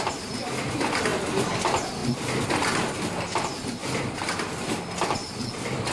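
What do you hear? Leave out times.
Fully automatic flat face mask production line running.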